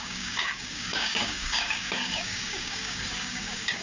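Metal spatula scraping and clanking against a steel wok while pad thai noodles are stir-fried and tossed to mix, over a steady sizzle. Sharp clanks come at uneven intervals, the loudest right at the start.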